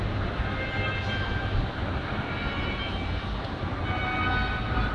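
Steady outdoor background noise dominated by a low rumble of wind on the microphone, with faint short high tones scattered over it.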